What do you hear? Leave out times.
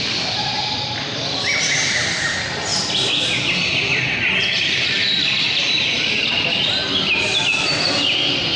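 Many caged songbirds singing at once, a dense, unbroken tangle of overlapping chirps and trills with no pause.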